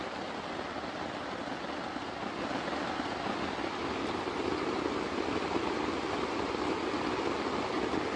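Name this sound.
rain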